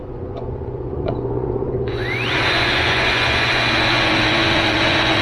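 Cordless drill driving a screw into the wooden arch. About one and a half seconds in, the motor spins up with a rising whine, then runs steadily at speed.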